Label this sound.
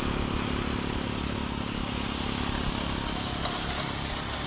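insects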